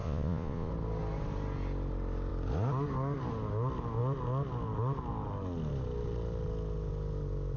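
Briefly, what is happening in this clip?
Snowmobile engine revving up and down over and over as the rider works the throttle.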